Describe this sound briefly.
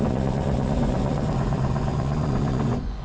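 Semi truck's diesel engine heard from inside the cab.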